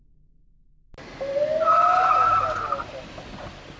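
Car tyres squealing as a car brakes to a stop: a sudden skid about a second in, with a rising squeal and then a held high screech that fades out after about a second and a half.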